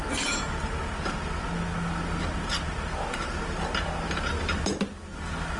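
Scattered light metallic clinks and taps of hand tools working at the bolted base of a sliding-gate motor, with a short rattle near the start and a sharper knock about four and a half seconds in.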